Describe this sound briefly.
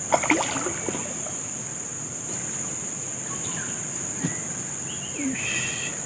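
Steady high-pitched drone of insects, with a few faint scattered clicks and knocks.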